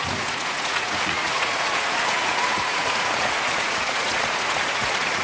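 Studio audience and children on stage applauding steadily.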